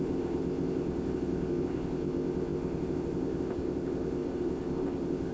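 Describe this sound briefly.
Jet airliner cabin noise while taxiing after landing: a steady, loud rumble with a hum.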